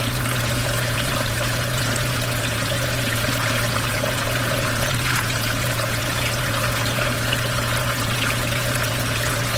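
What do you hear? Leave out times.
Steady rushing of pond water heard from underwater, with a constant low hum beneath it.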